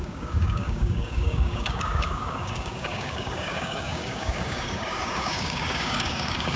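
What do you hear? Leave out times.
LGB garden-railway model locomotive running past on outdoor track.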